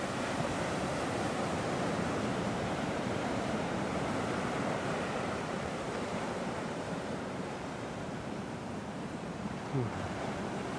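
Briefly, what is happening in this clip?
Ocean surf breaking and washing over black lava rocks.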